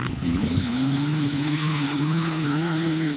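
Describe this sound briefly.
Enduro dirt bike engines revving hard, the pitch climbing and dropping as riders accelerate and shift through the gears. The sound breaks off abruptly a few times where shots change.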